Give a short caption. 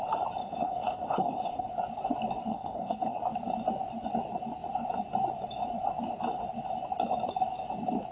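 Muffled underwater ambience picked up by a submerged camera's microphone: a steady hum with many faint, irregular clicks and ticks.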